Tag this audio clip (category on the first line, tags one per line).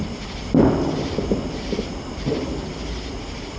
Sound effects > Other
america
fireworks-samples
free-samples
patriotic
United-States